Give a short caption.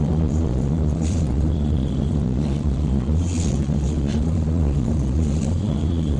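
Boosted outdoor field recording played back: a loud, steady low rumble throughout, with a few short high chirps and several sharp clicks.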